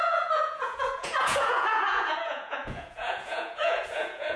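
Two people laughing loudly and at length, in fits of giggles.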